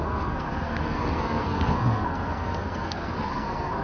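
Steady road-traffic noise from a busy street, under a low, even rumble, heard while riding slowly along the sidewalk on an electric scooter.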